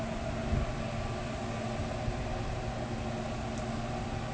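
Steady hum and whir of food-truck kitchen machinery running, with a held low tone, and a low knock just under a second in.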